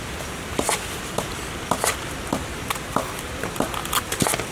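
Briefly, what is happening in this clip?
Knife striking a wooden cutting board as tomatoes are sliced.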